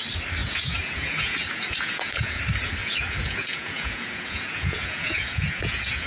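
Footsteps on a stony dirt forest trail, soft irregular thumps, with a couple of sharp clicks about two seconds in, over a steady high hiss of insects.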